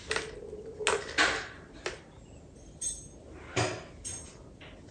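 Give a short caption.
Scattered light clicks and taps of a plastic ball-track cat toy as a cat paws at it, in small clusters.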